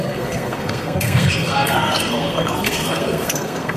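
Fencers' footwork on the piste: scattered sharp shoe taps and stamps, heard over voices and the rumble of a large hall.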